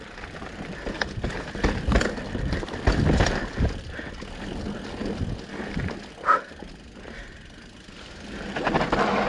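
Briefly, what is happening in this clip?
Mountain bike riding down a dirt trail: tyres on dirt.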